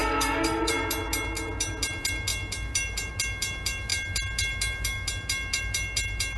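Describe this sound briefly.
Diesel locomotive horn sounding for a grade crossing.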